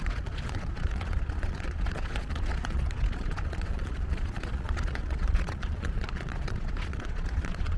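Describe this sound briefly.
Steady rain, many small drop taps over a low rumble.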